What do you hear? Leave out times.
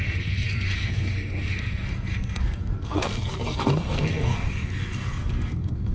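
Spinning reel being cranked in a steady retrieve.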